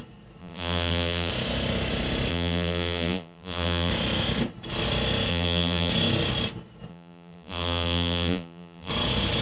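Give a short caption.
Jackhammer breaking up a concrete footpath.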